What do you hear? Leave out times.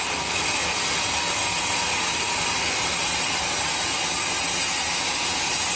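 A homemade band sawmill's new band saw blade ripping lengthwise through a teak log, a steady rasping sound over the running machine.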